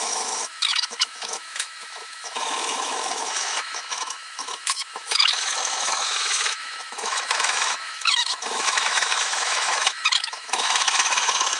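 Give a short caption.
Hacksaw strokes back and forth across the steel can of a spin-on oil filter, scoring around it so the top can be popped off. The rasping strokes carry squeals from the blade, coming in runs with short pauses between.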